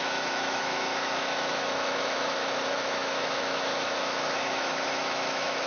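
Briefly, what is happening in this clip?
Proforce 3125 portable generator's engine running steadily and smoothly at constant speed while the generator puts out power.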